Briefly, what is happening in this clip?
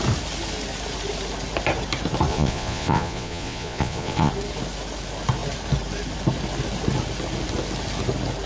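Onions and meat sizzling in a wok while a spatula stirs them.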